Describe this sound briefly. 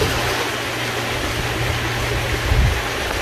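Water splashing off a small water wheel turning in a shallow stream, with the brook running over rocks: a steady rushing.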